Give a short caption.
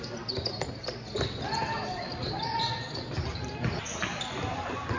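Sounds of a basketball game in a large indoor gym: a basketball bouncing on the court, with scattered knocks from play and players and spectators calling out indistinctly.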